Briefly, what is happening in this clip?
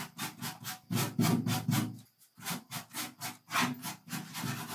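A paintbrush dragged back and forth over the old Toyota Kijang's painted steel bonnet, brushing on a wood-grain finish.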